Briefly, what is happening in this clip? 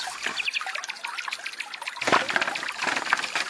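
A small stream trickling steadily.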